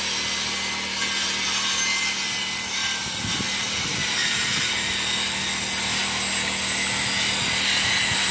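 A machine running steadily: a constant loud, hissing mechanical noise with a low, evenly repeating pulse underneath.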